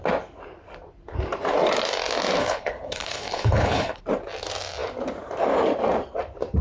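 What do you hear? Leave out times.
Plastic Playmobil fence sections being handled, snapped together and set down on a floor: irregular clicks, rattles and scraping.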